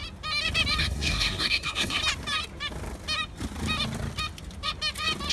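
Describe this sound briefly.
Zebra finches calling: a busy stream of short, high calls in quick succession, often overlapping.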